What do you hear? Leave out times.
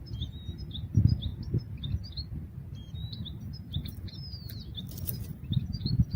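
European goldfinch singing: a run of rapid, tinkling twittered notes that goes on with brief gaps.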